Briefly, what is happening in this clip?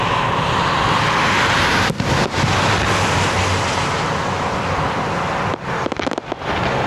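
A fireworks display going off: shell bursts and crackling over a steady rumble.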